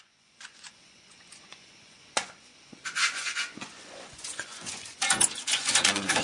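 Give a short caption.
Scattered sharp clicks.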